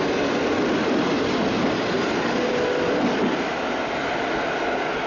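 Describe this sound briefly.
PKP Intercity passenger coaches of a departing train rolling past, wheels running steadily on the rails with a few brief faint squeals.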